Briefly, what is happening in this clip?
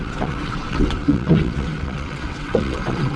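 Sounds aboard a small fishing boat at sea: irregular low thumps and splashes of water against the hull over a steady hum.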